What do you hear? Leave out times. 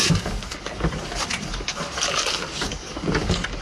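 Goats feeding at a wire-panel hay feeder: irregular rustling of hay with scattered light clicks and knocks.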